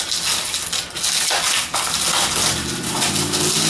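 Packaging crinkling and rustling as it is handled, in a run of short, irregular scratchy strokes.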